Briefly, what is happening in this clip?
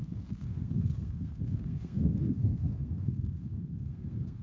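Footsteps walking over dry, loose tilled soil.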